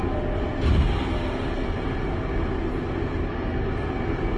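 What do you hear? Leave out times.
Kobe Municipal Subway 6000-series train standing at a station, its equipment humming steadily.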